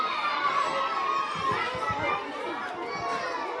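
A crowd of children chattering and calling out at once, many high young voices overlapping with no single voice standing out.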